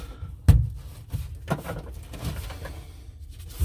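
Plaster and gypsum lath being broken away by hand around a hole in a wall: crumbling and cracking, with one sharp knock about three quarters of a second in.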